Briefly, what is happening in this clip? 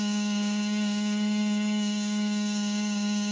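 Combustion-engine hybrid quadcopter running with a loud, steady engine-and-propeller drone.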